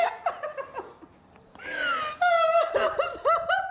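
Young women laughing, short bursts at first, then louder, fuller laughter from about two seconds in.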